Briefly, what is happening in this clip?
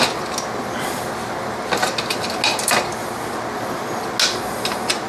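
Irregular sharp plastic clicks and snaps as a Chevy small-block's distributor cap and spark plug wire boots are handled and pushed into place, about a dozen in all. The engine is not running.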